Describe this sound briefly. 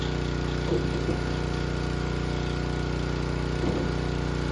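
Skid-steer loader engine running steadily while it works a pile.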